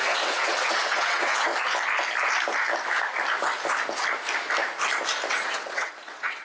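Audience applauding: many hands clapping together in a dense, steady patter that tails off near the end.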